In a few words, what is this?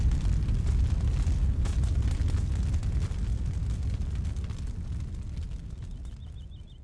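fire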